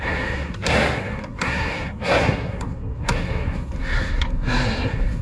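A man breathing hard close to the microphone in repeated heavy breaths, winded from exertion. A few light clicks and rustles come from the solar panel cables being handled.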